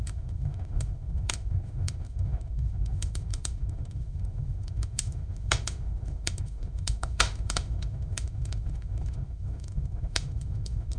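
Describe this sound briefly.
Wood fire burning in a fireplace: a steady low rumble of flame with irregular sharp crackles and pops from the burning logs.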